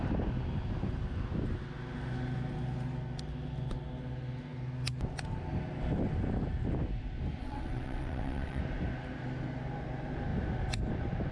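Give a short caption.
A steady motor drone holding one pitch throughout, with a few sharp clicks scattered through it.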